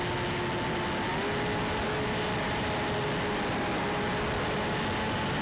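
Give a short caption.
Electric brushless motor and propeller of an XK DHC-2 A600 RC plane whining steadily in flight under loud wind rush, picked up by the onboard keychain camera.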